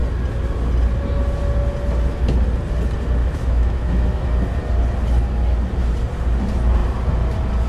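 Cabin noise of a moving passenger train: a steady low rumble with faint humming tones above it.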